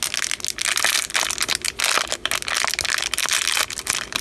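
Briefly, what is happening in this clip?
Crinkling of a polypropylene blind-bag wrapper crumpled in the hands.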